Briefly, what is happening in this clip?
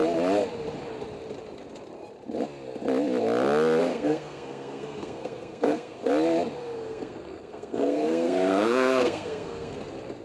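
Dirt bike engine heard from onboard, revving up in repeated bursts of throttle with short lulls between them. Knocks and rattles from the bike on the rough trail run through it.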